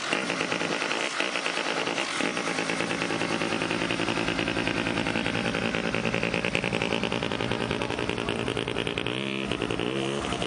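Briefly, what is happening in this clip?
RENNtech SLR racing kart's two-stroke engine running on its stand while warming up after a cold start. It first holds a steady high idle.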